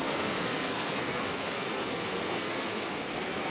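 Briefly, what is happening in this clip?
Hot-air balloon's propane burner firing in one long, steady roar.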